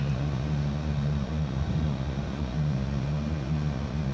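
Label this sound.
low drone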